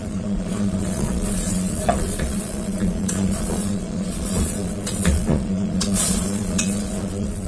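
A spatula stirring cabbage and vegetables in a stainless steel saucepan, with scraping, scattered clicks against the pot and a soft sizzle. A steady low hum runs underneath.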